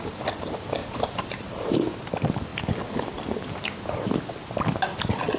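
Close mouth sounds of someone sipping boat-noodle soup broth from a spoon and chewing: many small wet clicks and lip smacks, with a stronger slurp about two seconds in. A brief hummed 'mm' comes near the end.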